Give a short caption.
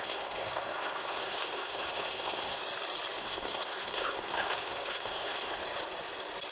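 Breaded prawns deep-frying in a small rectangular pan of oil: a steady, loud sizzle broken by occasional sharp clicks.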